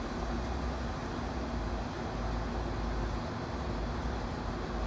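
Steady outdoor background noise: a low rumble with an even hiss over it, with no distinct events.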